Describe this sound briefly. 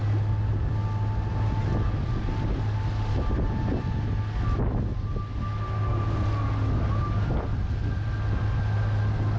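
Sightseeing cruise boat's engine running with a steady low drone while under way, with wind buffeting the microphone.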